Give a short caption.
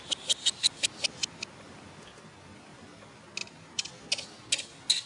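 Newborn macaque giving short, high-pitched squeaks in three runs, the last run the longest and most spread out.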